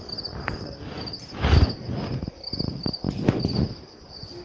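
Crickets chirping steadily in a rapid, pulsing trill. A loud rustle about two seconds in and a few sharp knocks sound over it.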